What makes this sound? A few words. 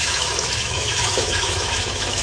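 pouring liquid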